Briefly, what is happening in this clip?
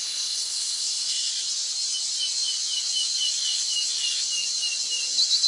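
Steady shrill drone of an insect chorus.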